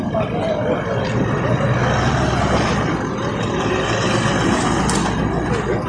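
Toyota Land Cruiser SUV's engine running as it drives slowly past, a low steady rumble, with people talking faintly in the background.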